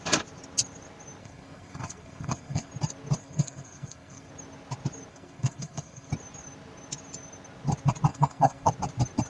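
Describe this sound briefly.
Tailor's shears cutting through trouser fabric along a chalked line.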